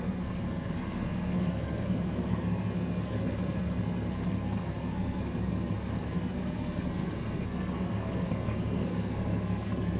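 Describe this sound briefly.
Caterpillar C13 diesel engine and drivetrain of a NABI 40-SFW transit bus running steadily, heard from inside the bus as a low drone with road rumble.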